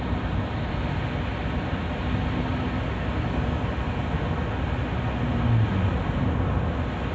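Steady in-cabin noise of a car driving on a wet highway in heavy rain: tyres hissing on the wet road under a low engine hum, with a short low swell about five and a half seconds in.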